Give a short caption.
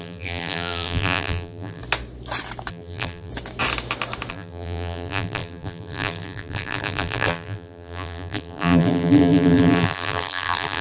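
Trading cards and a rigid clear plastic toploader handled with gloved hands.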